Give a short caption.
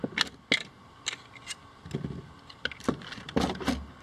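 White 3D-printed plastic parts clicking and clacking against each other as they are handled and fitted together by hand: irregular sharp clicks.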